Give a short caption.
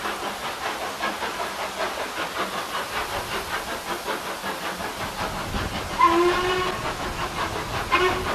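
Steam locomotive working towards the listener, its exhaust beating in a fast, even chuff that grows louder as it nears.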